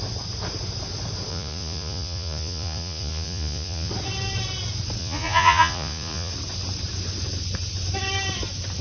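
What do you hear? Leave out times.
Cattle calling in the pen.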